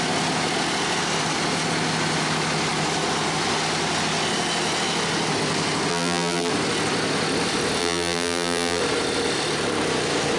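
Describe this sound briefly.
Antique two-stroke engine running on a makeshift modern carburetor.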